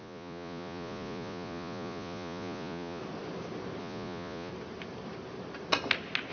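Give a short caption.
Snooker shot.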